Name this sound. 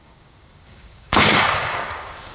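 gunshot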